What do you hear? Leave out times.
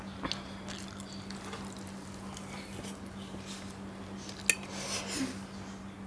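A metal fork clinks a few times against a plate while noodles are eaten, with quiet chewing, over a steady low hum.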